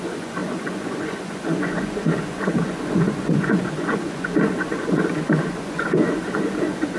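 Small waves slapping against the hull of a single-handed sailing dinghy under way, with irregular splashes and knocks about one or two a second over a low rush of water.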